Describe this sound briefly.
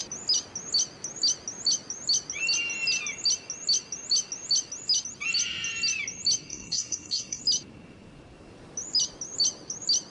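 Eagle calling.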